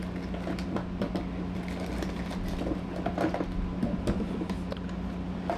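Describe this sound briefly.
Scattered small clicks, knocks and rustles of a small LED light being handled, over a steady low hum.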